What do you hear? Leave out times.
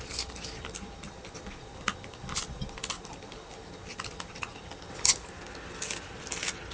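A corgi chewing and crunching raw food, with irregular sharp crunches and clicks of teeth and tongue against a ceramic plate.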